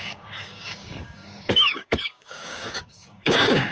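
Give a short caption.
A person coughs.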